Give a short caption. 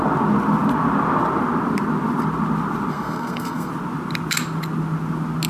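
Small metal clicks as a screwdriver blade is worked against the steel head of a 1947 Snap-on GM-70M ratchet.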